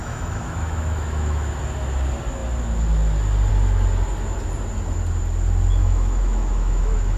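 A low rumbling noise that rises and falls in level and swells louder about two seconds in, with a faint steady high-pitched whine over it.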